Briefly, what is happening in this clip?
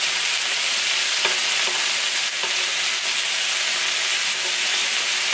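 Chicken heart skewers sizzling in oil on an electric griddle pan: a steady frying hiss with scattered small ticks and pops.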